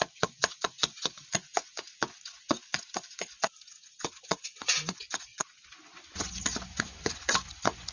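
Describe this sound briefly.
A stainless steel spatula clinks and scrapes against a stainless steel bowl while mashing roasted eggplant and tomatoes by hand.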